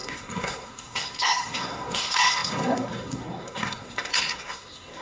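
A dog giving a few short yips and whines while it plays, with rustling and a sharp click a little past four seconds in.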